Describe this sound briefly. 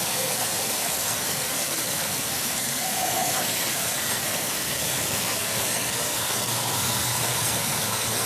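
A full waterfall rushing steadily.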